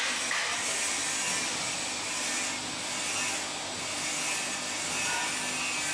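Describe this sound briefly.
Deheading conveyor running.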